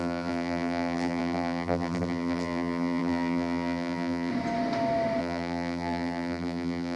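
Interior of a London Underground S8 Stock train running along the track: steady rumble of wheels and body, with a traction-motor whine of several tones that slowly falls in pitch, and a few faint clicks.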